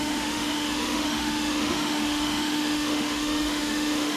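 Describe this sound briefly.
360 S6 robot vacuum cleaner running steadily as it drives across the floor, a steady whir from its suction fan and brushes.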